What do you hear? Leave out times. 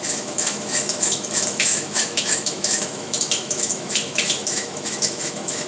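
A fork scraping scales off a fish under a running kitchen tap: many quick, irregular scratchy strokes over the steady splash of water into a stainless-steel sink.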